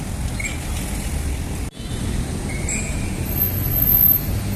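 Street traffic ambience: a steady low rumble of cars passing through a town-centre intersection, with a brief dropout a little under two seconds in.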